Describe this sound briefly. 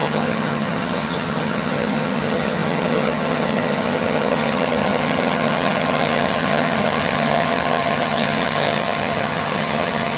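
Dodge Durango SUV engine running steadily at low revs as the vehicle creeps slowly over dirt and grass, an even hum with no revving.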